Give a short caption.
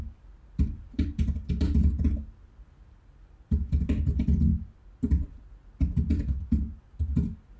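Typing on a computer keyboard.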